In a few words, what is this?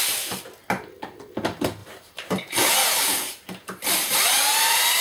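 drill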